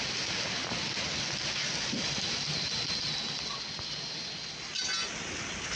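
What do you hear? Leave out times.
Meat and chorizo sausages sizzling on a wood-fired grill over embers: a steady hiss with scattered small crackles.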